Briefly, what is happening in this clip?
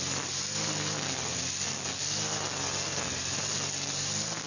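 Kawasaki TJ45 two-stroke brush cutter running at high revs, its pitch wavering up and down as the cutting head is swung through thick grass.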